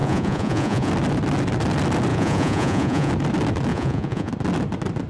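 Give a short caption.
Aerial fireworks going off in a dense barrage.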